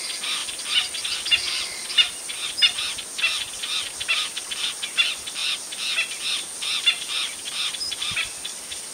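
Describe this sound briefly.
A pack of African wild dogs twittering.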